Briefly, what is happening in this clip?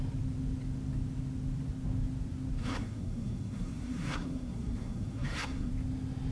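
Plastic spreader scraping Bondo body filler over a filled hole in a steel door.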